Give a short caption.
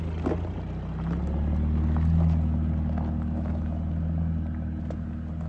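Off-road 4x4's engine running at low revs with a steady drone.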